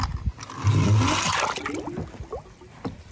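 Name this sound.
splash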